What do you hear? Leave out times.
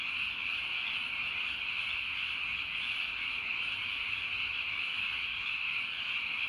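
Steady evening chorus of calling animals, a dense unbroken high-pitched drone, over a faint low rumble.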